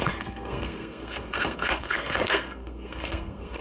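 Tarot deck being shuffled by hand: a few soft card flicks and slaps, the sharpest of them between about one and a half and two and a half seconds in.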